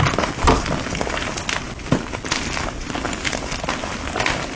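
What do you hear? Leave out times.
Gym chalk being crushed and crumbled.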